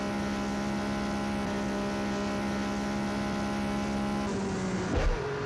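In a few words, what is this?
car engine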